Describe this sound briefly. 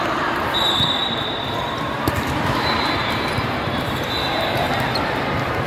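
Volleyball hall ambience: volleyballs being struck and bouncing on a hardwood court amid the steady chatter and calls of players and spectators.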